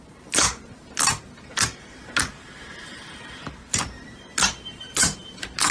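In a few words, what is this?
slime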